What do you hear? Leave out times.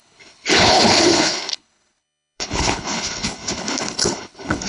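A cardboard parcel being handled and opened.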